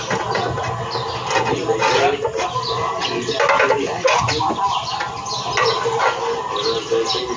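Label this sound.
hand tools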